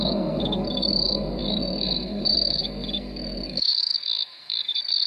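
Crickets chirping in short, irregular high trills, over a low steady hum that cuts off suddenly about three and a half seconds in.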